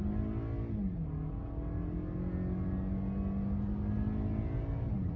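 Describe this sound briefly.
2019 Toyota Camry L's 2.5-litre four-cylinder engine accelerating hard from a standstill, heard from inside the cabin.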